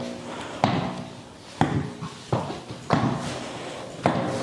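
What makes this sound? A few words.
high heels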